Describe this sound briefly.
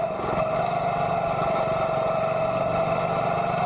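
Jr Honda quarter midget's single-cylinder Honda engine running hard at race speed, heard from onboard: a steady high drone whose pitch sags and climbs again as the car goes through the turns.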